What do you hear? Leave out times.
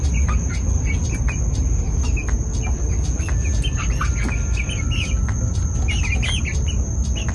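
Young pullets chirping and clucking softly, many short scattered calls, as the flock comes out of the coop.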